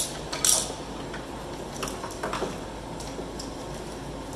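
Wiring harness being handled and pulled free inside a combine's sheet-metal console: two sharp metallic clicks about half a second and half a second in, then lighter ticks and rustling of wire against metal.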